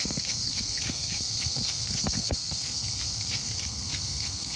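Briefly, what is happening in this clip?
Trigger spray bottle spritzing beef ribs on the grill.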